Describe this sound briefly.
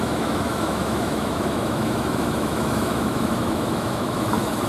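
Steady drone of motor fishing boats' engines mixed with the continuous wash of surf and wind.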